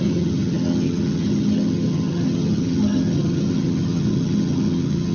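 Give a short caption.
Hermetic refrigerator compressor running on a bench test circuit: a steady, loud low hum with a stack of even overtones.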